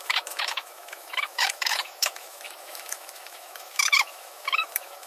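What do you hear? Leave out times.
Scattered crinkling, rustling and tapping of small plastic packets from a bumper repair kit being handled and torn open, in short irregular bursts.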